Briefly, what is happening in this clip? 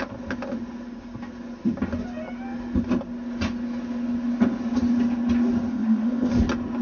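Steady hum of a small fan motor heard from inside a simulated spacesuit helmet, most likely the suit's ventilation fan.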